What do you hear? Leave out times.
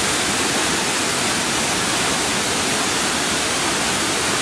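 Flood-swollen mountain river in spate, a muddy, debris-laden torrent, rushing with a loud, steady roar of water. It is a flash flood, running high in a new course after a night thunderstorm.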